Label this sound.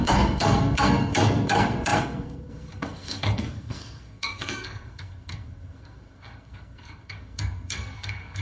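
wrench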